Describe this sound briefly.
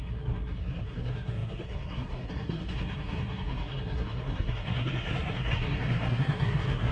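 Steam-hauled train approaching.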